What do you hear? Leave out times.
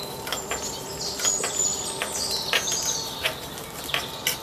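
Metal slotted spatula stirring sago pearls as they roast in ghee in a steel kadai.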